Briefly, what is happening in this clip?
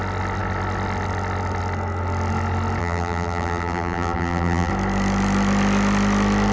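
Motorcycle engine running while riding at road speed, its pitch dipping and rising a few times with throttle and gear changes, over a steady rush of wind and road noise.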